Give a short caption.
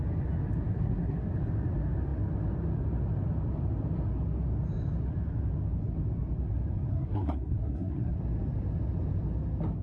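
Steady roar of a jet airliner's engines and airflow heard inside the cabin during the climb after takeoff.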